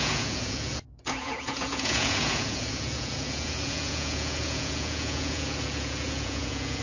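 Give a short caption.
Ford Explorer engine starting up after its timing-chain tensioner was replaced.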